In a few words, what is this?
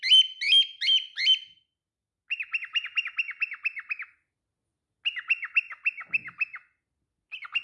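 cockatiel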